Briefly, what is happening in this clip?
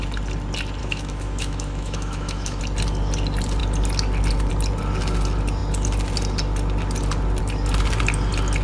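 Thin stream of tap water trickling into cupped hands, with a European goldfinch splashing as it bathes in the pooled water.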